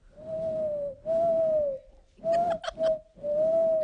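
A person imitating a bird call with the mouth into a microphone, answering a rival bird-call imitator. It is a run of about six whistled notes held at one steady pitch, long ones and a few short ones in quick succession, with breath audible under them.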